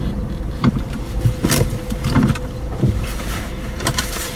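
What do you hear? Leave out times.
Inside a car.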